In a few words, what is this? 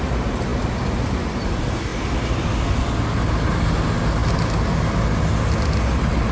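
tram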